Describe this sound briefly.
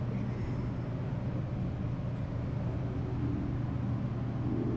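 An engine runs steadily, giving a continuous low hum.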